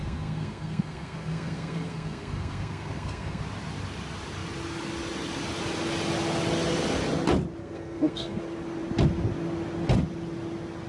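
Ford Crown Victoria's 4.6-litre V8 idling with a steady hum, its noise growing louder toward the middle as the open engine bay comes close. Three sharp knocks a little past the middle.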